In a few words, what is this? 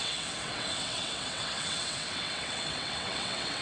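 jet engine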